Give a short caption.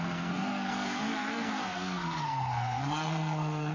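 Rally car engine at full load through a corner, its revs dropping and rising again as it brakes and accelerates, with tyres squealing on wet tarmac.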